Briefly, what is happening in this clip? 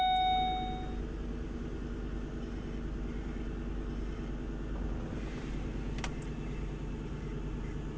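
2006 Mercury Mountaineer engine running, switched off with a click of the ignition key.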